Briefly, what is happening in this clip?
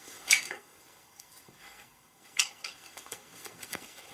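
Metal hand tools and brake cylinder parts clinking and knocking as they are handled and set down on a workbench.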